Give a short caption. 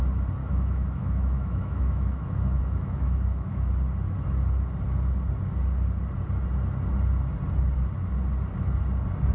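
High-speed passenger boat under way, heard from inside the cabin: the engines and hull give a loud, steady low rumble with a faint steady hum above it.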